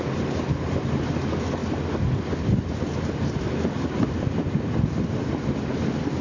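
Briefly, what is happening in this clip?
Passenger train carriage running along the track at speed: a steady rumble of wheels on the rails with scattered clicks as the wheels cross rail joints.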